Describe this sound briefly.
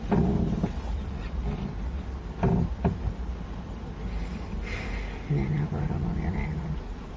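Steady high-pitched drone of insects.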